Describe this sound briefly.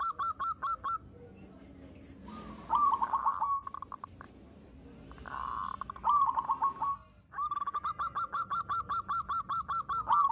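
Zebra dove (perkutut) singing.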